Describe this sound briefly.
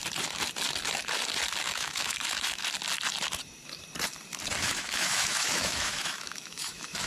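Hot coffee poured from a steel tumbler into a mug and back, in several pours.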